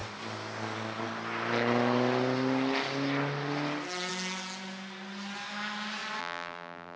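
Škoda Fabia RS race car's engine running hard, its note climbing gradually. About three and a half seconds in, the sound switches abruptly to a different, steadier engine note.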